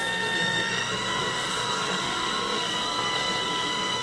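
Electric potter's wheel motor whining steadily under a lump of wet clay being coned up during centering; the whine steps up slightly in pitch about a second in.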